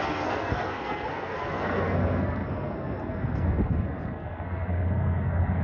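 Airliner engine noise as the aircraft moves away, a steady rumble that keeps its low drone while the high hiss gradually fades.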